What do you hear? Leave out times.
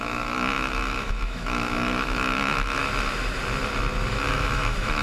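Yamaha dirt bike engine under hard acceleration at trail speed, heard close from the rider's helmet; its pitch climbs and drops again and again as the rider shifts up through the gears and rolls off.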